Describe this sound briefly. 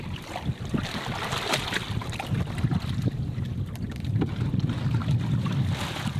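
Small outboard motor running steadily as a dinghy moves across the water, with wind rushing over the microphone.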